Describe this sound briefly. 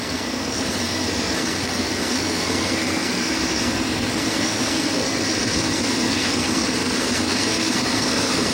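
Diesel freight locomotive approaching, its engine running steadily and growing louder as it nears.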